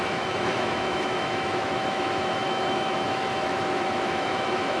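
Steady mechanical hum of a powered-up Fryer MC-60 vertical machining center standing between axis moves, with a constant whine over it.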